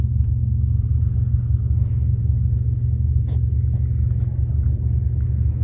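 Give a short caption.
Steady low background rumble, with a few faint clicks.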